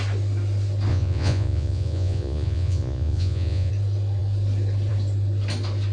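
A steady low hum, with a few light knocks and clicks scattered through it, like cupboards or doors being handled.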